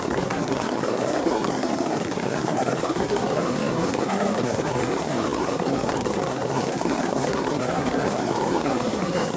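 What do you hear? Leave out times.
Steady road and wind noise of a car driving along a highway.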